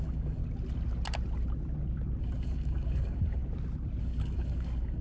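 Pontoon boat's outboard motor running steadily at trolling speed, a low hum, with one sharp click about a second in.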